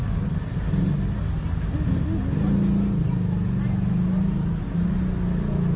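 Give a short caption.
Busy city-street ambience heard on foot: traffic on the street and the indistinct voices of passers-by, over a steady low rumble.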